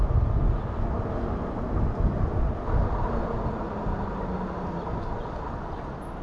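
Wind buffeting the microphone of a moving bicycle, a fluttering low rumble that slowly eases off, with a faint steady hum underneath.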